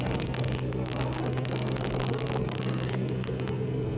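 Small plane's engine and propeller droning steadily, loud, heard from inside the cabin, with dense crackling from wind and handling on the camera microphone.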